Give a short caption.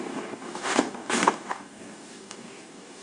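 Cardboard shoebox lid being pulled off and tissue paper crinkling.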